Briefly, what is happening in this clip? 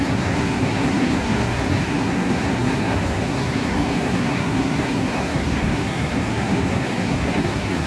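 Štrbački buk, a wide tiered waterfall on the Una river, pouring over its falls: a steady, unbroken rush of falling water.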